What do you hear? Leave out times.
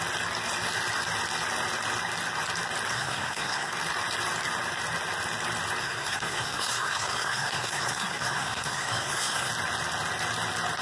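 Spiced raw banana slices and curry leaves sizzling in shallow oil in a nonstick pan.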